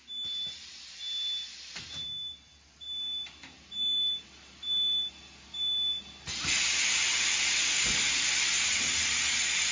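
Vacuum compression packing machine sounding a series of seven short high-pitched beeps, a little under a second apart, over a low hum, then a loud steady hiss of air starting about six and a half seconds in.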